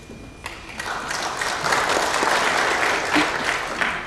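Audience applauding, starting just under a second in, swelling quickly, then easing near the end.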